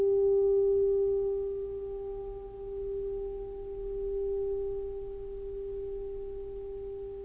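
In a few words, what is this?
piano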